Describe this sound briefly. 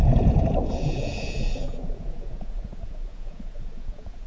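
Scuba diver breathing through a regulator underwater.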